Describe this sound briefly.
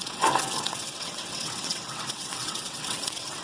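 Chopped carrots, green peas and beans sizzling steadily in melted butter in an aluminium pressure cooker.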